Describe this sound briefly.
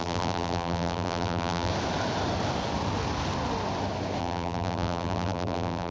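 Wind rushing over the microphone of a moving gas-powered vehicle, over a steady low engine drone.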